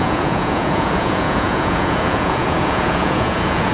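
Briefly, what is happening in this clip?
Steady jet aircraft noise, an even rushing roar with no rise or fall in pitch.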